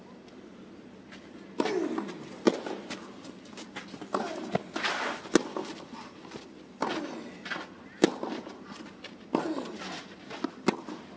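Tennis rally on a clay court: racket strikes on the ball as sharp pops about every second or so, starting about one and a half seconds in. Many strokes come with a short player's grunt that falls in pitch.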